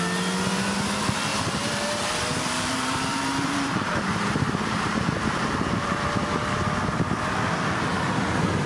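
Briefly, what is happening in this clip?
Car engine at hard acceleration in a street race, over a steady rush of wind and road noise.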